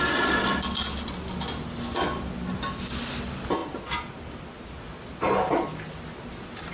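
Pressed-steel toy truck cab and its parts handled with gloved hands: scraping and light metal clinks, then a sharper knock about five seconds in.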